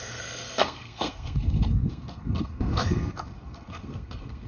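Small brushless RC crawler driving on a concrete street: a rumble with a run of sharp clicks and knocks, starting about one and a half seconds in, after a steady hiss.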